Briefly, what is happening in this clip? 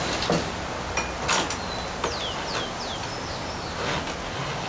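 A few sharp clicks and knocks as the awning arm is handled.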